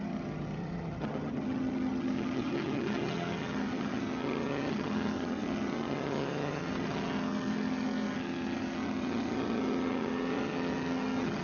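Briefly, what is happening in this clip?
Corvette C6.R race car's V8 engine heard from inside the cockpit under hard acceleration.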